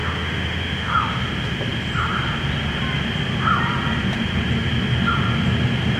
Visually, the piece presents as eight SM58 microphones hanging from branches of a tree, in this case a cedar. The microphones are used 'backwards', as tiny speakers. The sounds heard are from the collection of William WH Gunn, early Canadian environmental sound recordist (provided courtesy of the Macaulay Library, Cornell University), and are all birdsongs recorded in various Ontario locations in 1951-52, including on Manitoulin Island. Periodically Gunn can be heard introducing a recording, and the recording follows. All the birdsongs are played back slowed down to 20% of their original speed.
Recorded with Zoom H2n placed under the tree.
ON, Canada, 9 July 2016